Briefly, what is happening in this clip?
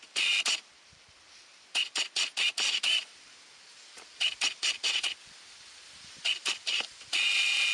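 A songbird in a reed bed singing harsh, chattering phrases: short runs of rapidly repeated sharp notes separated by pauses.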